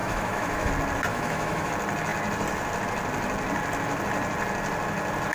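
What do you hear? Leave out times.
Four light clicks and taps as wires with crimped fork terminals are handled at a circuit breaker and terminal block.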